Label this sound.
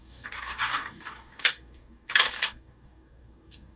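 cartridges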